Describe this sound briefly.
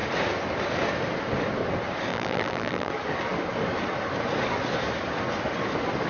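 Narrow-gauge train running along the track: a steady rumble with irregular clicking of the wheels over the rail joints.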